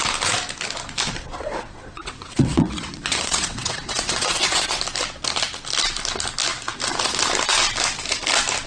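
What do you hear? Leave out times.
Foil wrapper of a trading-card pack crinkling and crackling as it is handled and pulled open.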